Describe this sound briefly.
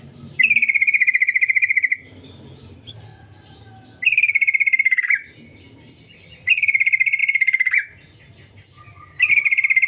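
Yellow-vented bulbul giving its 'cuk cuk' call.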